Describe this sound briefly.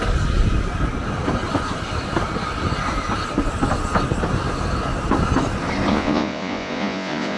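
Narrow-gauge railway carriage running along the line, its wheels clicking and rattling over the track, heard from the open carriage window.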